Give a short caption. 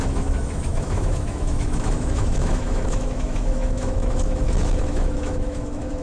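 Interior sound of an Alexander Dennis Enviro400 double-decker bus with its engine running: a steady low rumble with a couple of held tones.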